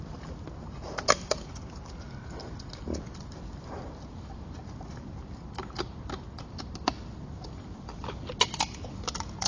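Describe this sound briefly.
Wild boar chewing and crunching nuts: irregular sharp cracks, sometimes two or three in quick succession, over a steady low rumble.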